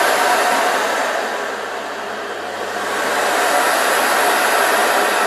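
Agaro Twister 2200 W canister vacuum cleaner running, a steady airy whoosh of motor and suction, its speed dial just turned up. The sound dips quieter about one and a half seconds in and comes back up about three and a half seconds in.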